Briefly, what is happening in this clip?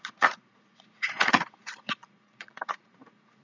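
Pages of a hardcover picture book being turned by hand.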